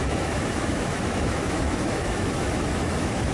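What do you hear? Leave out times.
Flooded river pouring through rocky rapids and falls: a loud, steady rush of churning water with no let-up.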